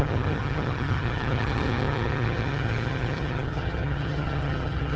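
Motorcycle running steadily while being ridden, a dense rushing noise over a low engine hum that settles into a steady note about two seconds in.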